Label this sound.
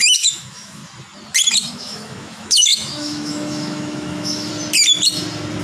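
lovebird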